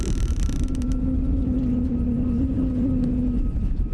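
Baitcasting fishing reel whirring steadily for nearly three seconds with a fish on the line, starting about a second in. Low wind rumble on the microphone throughout.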